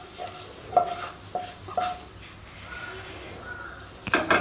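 Fried onion masala being scraped out of a metal kadai into a steel bowl: a series of short ringing metal taps and scrapes, with a longer, louder scrape near the end.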